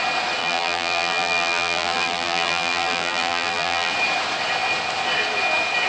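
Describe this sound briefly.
O gauge model freight train running on three-rail track: steady whirring of the wheels and motor, with a steady high whine over it.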